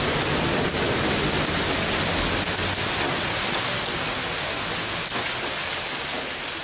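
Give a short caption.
Steady rain falling.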